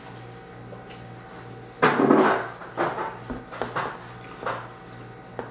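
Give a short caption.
Things being handled.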